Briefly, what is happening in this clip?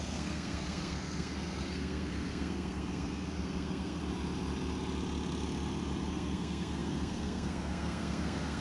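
Several walk-behind power trowels running together on a fresh concrete slab, their small engines droning steadily as the rotating blades float the surface.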